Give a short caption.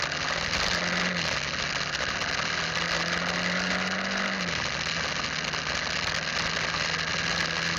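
Vehicle engine running under way with road and wind noise.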